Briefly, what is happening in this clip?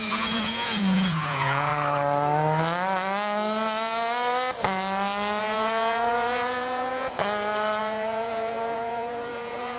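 Small hatchback rally car's engine at full throttle on a special stage.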